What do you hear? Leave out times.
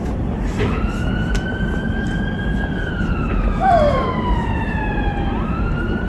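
Emergency-vehicle siren wailing.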